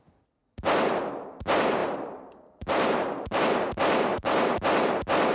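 Kahr T9 steel-frame 9mm pistol fired about eight times: two shots about a second apart, then six in quicker succession. Each shot rings out in a long echo off the walls of an indoor range.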